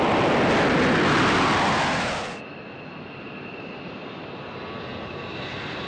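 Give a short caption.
Jet aircraft taking off in a run of edited takes.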